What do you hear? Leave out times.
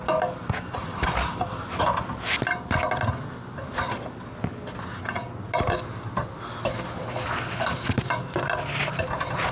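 Metal extension ladder clanking and rattling under a climber's steps and hand grips, a run of irregular knocks and clicks with a few short metallic rings.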